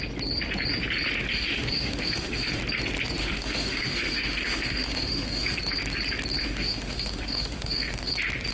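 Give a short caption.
Wood fire crackling and popping with scattered sharp snaps.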